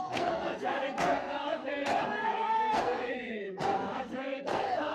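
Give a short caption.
Matam.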